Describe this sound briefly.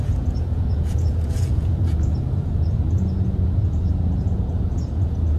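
Irregular crunches and rustles of an animal stepping through dry fallen leaves.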